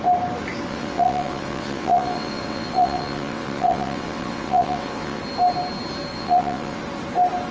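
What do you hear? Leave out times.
Operating-room patient monitor beeping with each heartbeat.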